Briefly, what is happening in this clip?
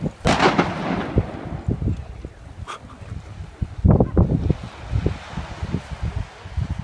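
A string of sharp bangs like blank gunfire, irregular and several with a trailing echo.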